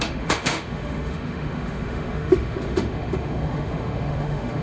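Steady low machine hum, with brief rustling scrapes about half a second in as chopped cilantro is pushed from a dish into a blender jar, then a couple of light knocks as the jar is handled, around two and a half to three seconds in.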